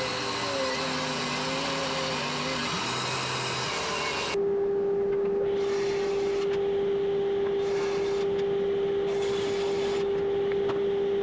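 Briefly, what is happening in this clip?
Woodworking machines milling red oak boards, in several abruptly joined stretches.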